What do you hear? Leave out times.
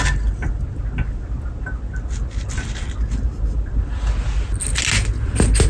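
Crinkly plastic packet of seasoned laver (gim) being torn open and rustled, and the crisp laver sheets being snipped with scissors, in repeated bursts.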